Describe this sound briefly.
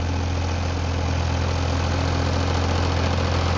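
Fordson Dexta tractor's three-cylinder diesel engine running steadily while pulling a field roller.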